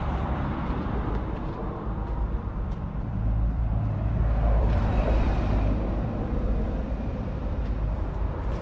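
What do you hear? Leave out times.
A John Deere 6140M tractor's 4.5-litre four-cylinder diesel engine idling steadily, with a low, even hum.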